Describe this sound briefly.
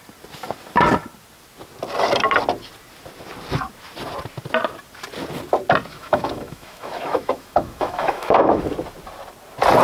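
Sawn wooden boards knocking and clattering as they are lifted and laid down on a stack, with short scraping slides of board on board between the knocks.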